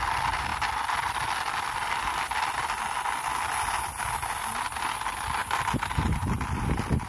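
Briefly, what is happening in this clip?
Plastic toy motorbike pushed by hand along a rough concrete wall, its small plastic wheels rolling with a steady grinding rumble.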